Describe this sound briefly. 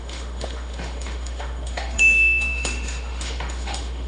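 Pomeranian rubbing and scrabbling against a cabinet corner on a tiled floor: scattered light clicks and rustles of claws and fur over a steady low hum.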